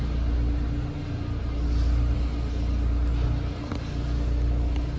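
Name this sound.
kicks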